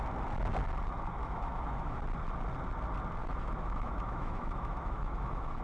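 Steady road and tyre noise with engine hum from a car driving at highway speed, heard inside the cabin through a dashcam's built-in microphone.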